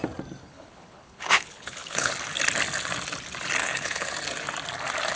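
A couple of light knocks, then about a second in water starts pouring steadily over washed lead airgun pellets in a plastic sieve, splashing through into a tub of soapy water below. This is the rinse that clears the soap bubbles and lead dust from the pellets.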